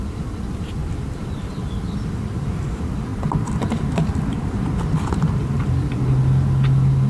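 Close-miked light clicks and crackles of macaron shells being handled and pressed between fingertips, over a steady low rumble. A low steady hum sounds for a couple of seconds near the end.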